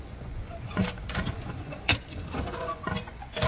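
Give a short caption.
Old cast-iron hand water pump being handled.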